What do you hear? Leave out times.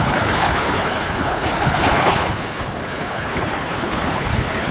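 Small waves breaking and washing up on a sandy beach.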